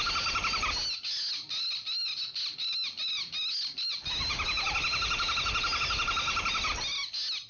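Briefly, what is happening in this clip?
Recorded calls of the common flameback woodpecker (pelatuk bawang), played as a bird lure.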